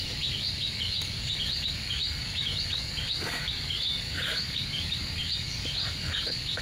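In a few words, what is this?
insects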